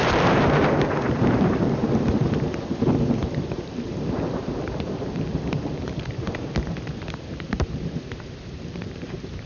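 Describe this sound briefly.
Thunder rolling over steady heavy rain.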